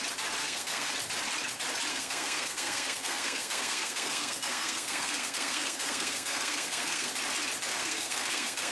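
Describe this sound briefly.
Type-casting machine running, casting type from molten type metal: a steady, even mechanical clatter of rapid metallic clicks with no pauses.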